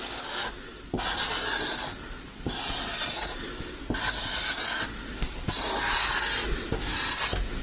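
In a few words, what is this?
marker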